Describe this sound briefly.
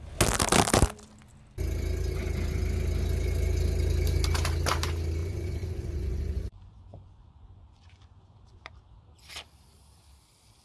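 Car tyre rolling over whole walnuts.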